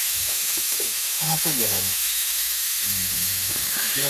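Thin slices of meat sizzling steadily on a grill pan over a portable gas stove.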